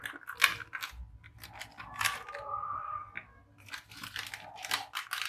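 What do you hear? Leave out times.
Plastic-and-foil chocolate bar wrapper crinkling and tearing in irregular bursts as it is pulled open by hand, with short pauses between.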